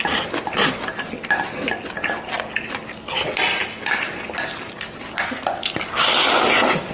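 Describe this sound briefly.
Wooden chopsticks clicking and scraping against a stainless steel bowl as rice is shoveled into the mouth, with chewing in between.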